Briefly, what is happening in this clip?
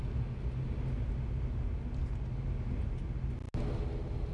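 ATR 72-600's Pratt & Whitney Canada PW127M turboprop running at taxi power, heard inside the cabin right beside the propeller.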